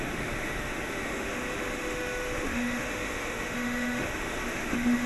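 Anet A8 3D printer running: a steady hum and hiss from its cooling fans, with short whining tones from the stepper motors as the print head moves, three times in the second half.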